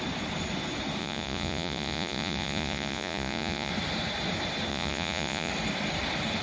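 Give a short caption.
Airbus A380's four jet engines running at taxi power, a steady whine over a broad rush that grows slowly louder as the aircraft approaches.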